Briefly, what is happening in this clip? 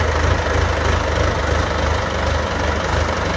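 John Deere 2030's four-cylinder diesel engine running as the tractor drives off, its sound growing gradually fainter as it pulls away.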